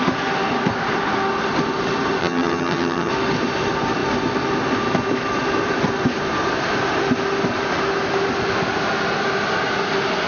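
Allegro (Sm6) high-speed electric multiple unit passing close by: a steady, loud rush of wheels on rail with a steady hum running through it.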